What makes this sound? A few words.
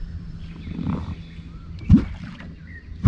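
catfish clonk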